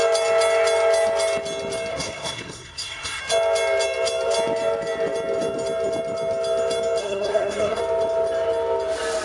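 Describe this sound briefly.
Amtrak Pacific Surfliner locomotive horn sounding two long blasts.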